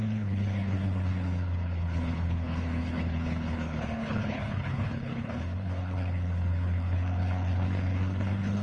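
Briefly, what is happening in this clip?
Yamaha WR250R's single-cylinder four-stroke engine running under way on a gravel road, its pitch dipping and stepping up several times with throttle and gear changes, over a steady rush of wind noise.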